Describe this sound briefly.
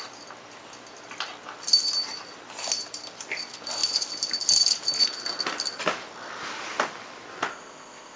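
Pug puppy moving about on a wooden floor.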